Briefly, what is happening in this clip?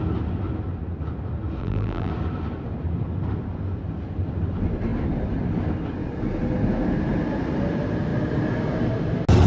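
Electric city trams running on street track.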